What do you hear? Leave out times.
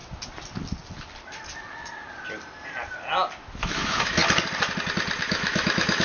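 A 1976 Briggs & Stratton 60102 two-horsepower single-cylinder air-cooled engine is pull-started.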